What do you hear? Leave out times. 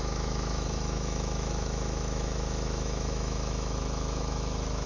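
A boat engine running steadily, an even, unbroken low drone.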